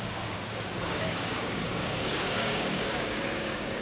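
Street traffic: car engines running at low speed, with a vehicle passing close so the noise swells about two seconds in and falls off near the end.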